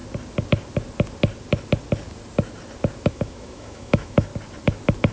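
A stylus tapping and clicking on a tablet's glass screen while a word is handwritten: an irregular run of short, sharp taps, a few each second.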